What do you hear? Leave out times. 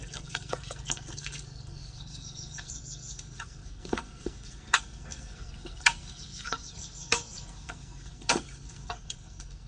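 Water poured from a plastic bottle onto raw rice in a small metal pot.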